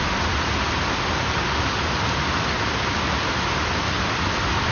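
Steady rushing of a small river running over rocky rapids, an even hiss that does not change.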